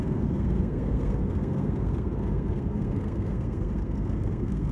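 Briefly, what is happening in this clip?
Airbus A320-232's IAE V2500 jet engines in reverse thrust during the landing rollout, heard from inside the cabin.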